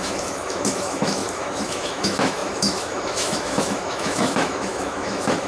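Eating rice by hand from steel plates: faint wet clicks and smacks as fingers mix the rice with curry and food is chewed. About half a dozen sharper clicks fall in the second half.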